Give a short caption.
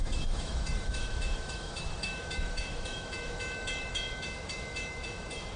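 A railroad warning bell ringing with rapid, evenly spaced strikes.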